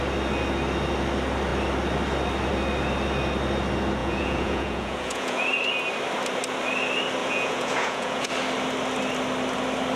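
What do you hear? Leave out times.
Fire-engine motors and pumps running steadily at a burning building, mixed with the crackling of the burning wooden roof.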